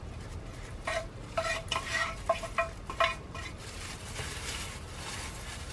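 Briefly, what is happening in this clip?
Spatula stirring and scraping julienned carrots in a nonstick frying pan.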